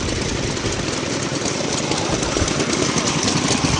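Gokoku AE19 single-cylinder petrol-kerosene stationary farm engine running steadily, a fast even chuffing beat. A single louder knock comes near the end.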